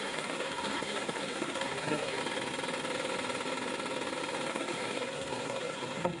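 A steady mechanical drone, even and unbroken, with a brief dip and faint click near the end.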